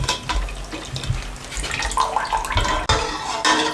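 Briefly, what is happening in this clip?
Whey sloshing and dripping as soft milk curds are scooped from a steel pot into a wire-mesh strainer.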